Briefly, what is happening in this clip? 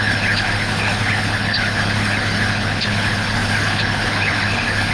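A huge flock of ducks and other waterfowl calling at once in a dense, continuous chatter. A steady low hum lies underneath, and a few sharp knocks stand out in the first two thirds.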